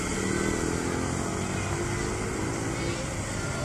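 Road traffic on a wet road: engine hum from passing vehicles, its pitch sliding slowly downward, with a steady hiss over it. A motorcycle engine comes closer near the end.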